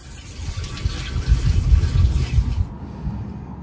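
Water poured from a jug into a tractor radiator's filler neck, a steady splashing fill that stops about three seconds in. The radiator is being filled to test a repaired leak.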